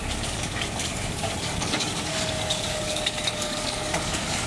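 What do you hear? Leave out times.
New Holland tractor engine running as it pulls a tractor-mounted stone picker through tilled soil.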